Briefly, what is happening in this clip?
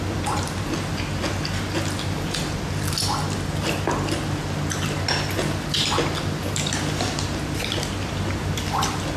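Close-miked eating sounds from two people eating spicy noodles with chopsticks.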